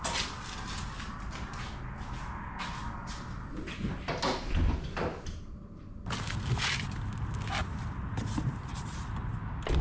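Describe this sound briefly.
Scattered clicks and knocks.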